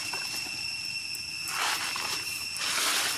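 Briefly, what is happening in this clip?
Steady, high-pitched insect drone on two even tones, with short rustles and knocks from close by.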